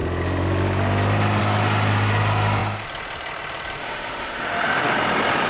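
Kubota utility vehicle's engine running close by with a steady low drone, which cuts off abruptly about two and a half seconds in. A quieter, steady mechanical noise follows and grows louder near the end.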